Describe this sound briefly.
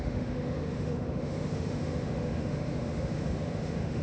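The drill rig's power pack engine runs steadily under load.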